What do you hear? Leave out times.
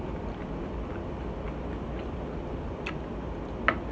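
Scattered light clicks of chopsticks against a plastic takeout tray.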